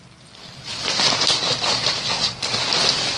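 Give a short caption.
Nylon backpack fabric rustling as it is handled and packed, with many small clicks.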